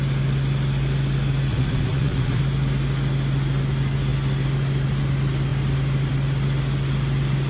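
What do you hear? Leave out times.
Tour helicopter's engine and rotors heard from inside the cabin: a steady drone with a strong low hum under a wide hiss, unchanging throughout.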